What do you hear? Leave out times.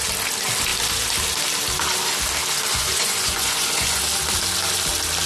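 Oil and food sizzling in a hot frying pan as tomato sauce with lemon is added to frying onion greens and stirred with a spoon. There is a steady hiss with a few light clicks.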